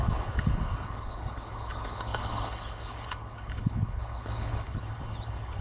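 Irish Rail 071 class diesel locomotive drawing a weedspray train slowly toward the camera, a low steady engine rumble. Birds chirp over it, mostly in the second half, with one sharp click about halfway through.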